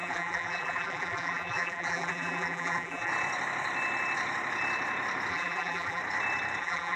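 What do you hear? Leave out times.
Diesel semi-truck with a loaded flatbed trailer reversing: its backup alarm beeps steadily at one pitch over the running engine.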